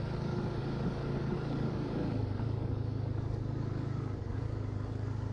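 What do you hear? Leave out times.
Motorcycle engine running under way.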